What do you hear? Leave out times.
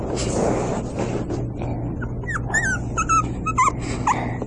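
Young puppies whimpering and squeaking.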